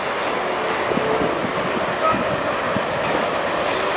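Steady rail yard noise of trains and their equipment running, with irregular low knocks in the middle.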